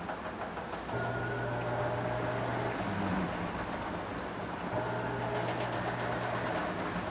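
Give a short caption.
Panasonic NA-F65S7 top-load automatic washing machine agitating its load.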